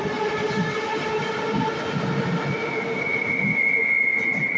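A Moscow Metro train in cream-and-brown retro livery running out of the station, its traction motors giving a steady whine in several tones over the rumble and clatter of the wheels. A high-pitched whine grows louder about two and a half seconds in as the last car goes by.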